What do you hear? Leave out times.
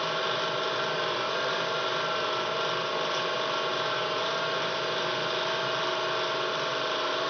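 Potter's wheel drive running at a steady speed.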